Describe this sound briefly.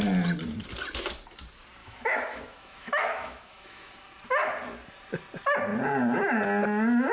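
Doberman vocalizing at length.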